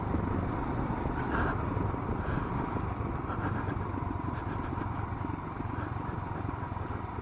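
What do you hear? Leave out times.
Royal Enfield Himalayan's single-cylinder engine running steadily under way on a rough gravel road, heard from the handlebars, with road and wind noise.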